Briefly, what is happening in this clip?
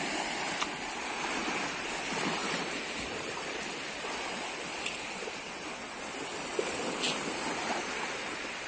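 Small sea waves washing over shore rocks: a steady rush of water that swells gently now and then, with a few faint ticks.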